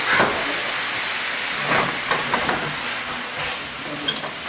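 Cream sauce sizzling in a hot frying pan, a steady hiss that fades a little, with a few faint clicks from a spatula stirring it.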